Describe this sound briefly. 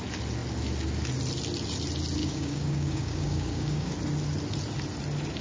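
Garden hose spraying water onto soil and the concrete wall of a planter: a steady splashing hiss.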